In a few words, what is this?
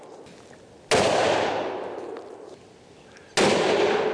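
rifle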